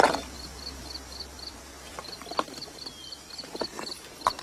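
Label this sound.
crickets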